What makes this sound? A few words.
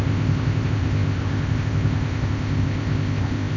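room hum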